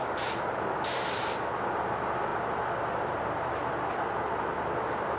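Gravity-feed paint spray gun hissing in two short bursts in the first second and a half as it sprays colour coat onto a car bumper. A steady, loud rushing of air runs under it throughout.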